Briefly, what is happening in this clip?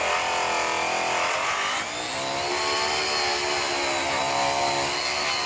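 Electric rotary polisher spinning a yellow airway buffing wheel loaded with rouge against an aluminum truck wheel. The motor whine dips in pitch as the buff is pressed into the metal and rises again as the pressure eases, several times.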